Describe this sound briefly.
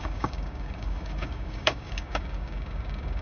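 Car engine idling and the air-conditioning blower running steadily. A few sharp clicks and rustles from cardboard being handled.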